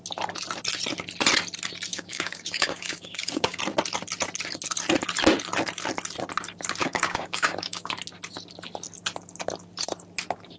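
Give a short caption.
A Shiba Inu chewing and crunching chicken feet: a close, continuous run of bites with many small cracks of bone coming quickly one after another.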